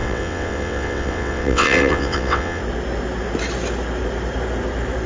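A few light taps and scrapes of a cup scooping wheat flour out of a canister, the loudest about two seconds in, over a steady low hum.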